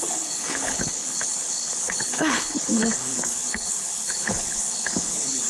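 Steady high drone of forest insects, with a short high note repeating two to three times a second. Footsteps crunch on rock and dry leaves, with one louder scrape a little under two and a half seconds in.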